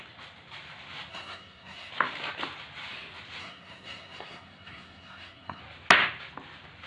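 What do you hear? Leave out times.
A large kitchen knife chopping a raw chicken carcass apart on a chopping board: sharp chops at irregular intervals.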